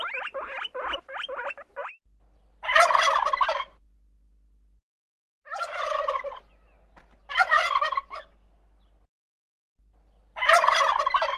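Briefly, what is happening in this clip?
A string of animal calls.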